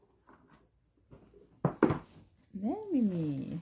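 Two sharp knocks close together as a cardboard cat scratch pad is set down on a tile floor, followed about a second later by a single rising-then-falling vocal call.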